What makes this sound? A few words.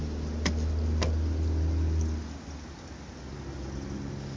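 motor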